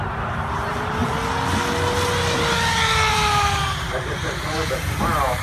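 Electric SAB Goblin 700 KSE RC helicopter whining, its pitch rising a little and then falling through the later seconds as it comes down and lands. Wind rumbles on the microphone throughout.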